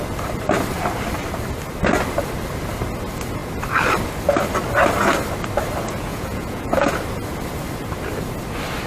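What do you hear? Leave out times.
Spatula scraping and knocking against a frying pan as slices of fried bread are lifted out onto a plastic bowl: a few scattered clicks and scrapes.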